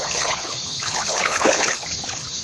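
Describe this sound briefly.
Water sloshing and splashing right at the microphone as a swimmer kicks with fins at the surface, in uneven strokes. Under it runs the steady rush of a small waterfall pouring into the pool.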